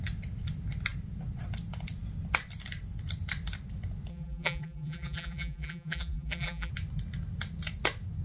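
Foil Pokémon booster pack wrapper crinkling and crackling in small irregular clicks while it is being worked open; the pack is stubborn to open.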